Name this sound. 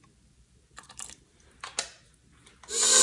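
stand mixer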